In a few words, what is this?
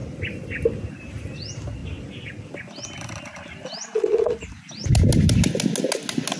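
vegetable peeler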